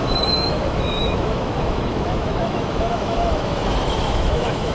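Steady street traffic noise with faint, indistinct voices in the background.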